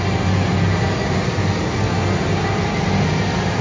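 Steady indoor background noise: a low, even hum with a hiss above it.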